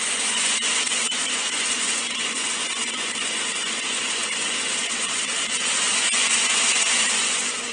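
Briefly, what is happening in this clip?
Electric motor and drive train of a model diesel locomotive running steadily with its wheels turning free, in a test run after its axle shafts were oiled.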